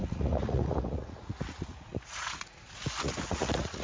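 Carrier heat pump outdoor unit running, its fan giving a low steady rumble that is mixed with wind on the microphone, along with light crunching steps on pine straw and a brief hiss about halfway through.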